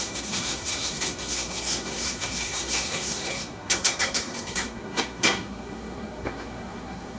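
A cooking utensil scraping and stirring rapidly against a pot of simmering crushed tomatoes on the stove for about four seconds. A quick run of sharp clicks follows, then a couple of single knocks.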